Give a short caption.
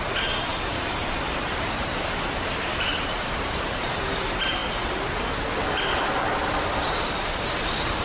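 Wild forest birds calling at dawn.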